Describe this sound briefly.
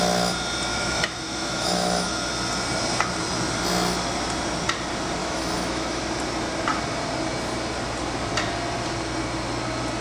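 Harig 618W surface grinder running: a steady hum from the spindle motor and hydraulics.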